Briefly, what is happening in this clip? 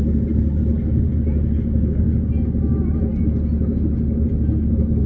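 Steady low drone of a river cruise ship's engines, with a constant deep hum that neither rises nor falls.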